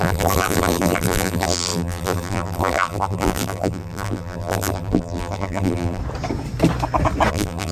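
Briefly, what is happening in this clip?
Chickens clucking, with scattered knocks and clatter from handling the wooden coop and its door.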